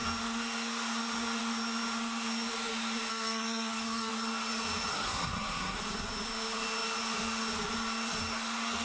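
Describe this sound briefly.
Hofer (Aldi) Workzone corded random orbital sander running at steady full speed while sanding a wooden panel: an even motor hum with overtones and no change in pitch.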